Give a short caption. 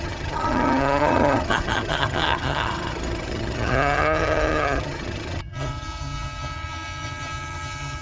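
A cow mooing a few times.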